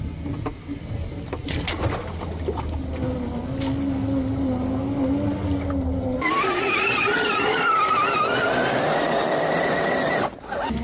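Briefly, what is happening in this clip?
Whine of a radio-controlled scale crawler's electric motor and gears as it drives through mud and water, the pitch wavering with the throttle.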